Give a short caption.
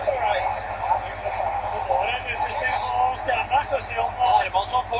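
Voices in an ice hockey arena: many people shouting and talking over one another during a scuffle at the boards.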